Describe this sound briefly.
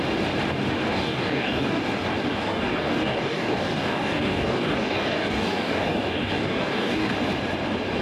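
A train running past at a steady speed, its wheels rolling on the rails, with several faint high tones held steady above the rumble.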